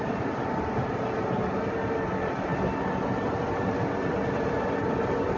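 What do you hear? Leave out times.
ROPA self-propelled sugar beet harvester running under load, a steady engine drone with a whine from its drives.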